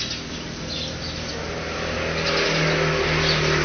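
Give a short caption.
A motor vehicle passing, its engine hum and road noise swelling to a peak mid-way and fading again.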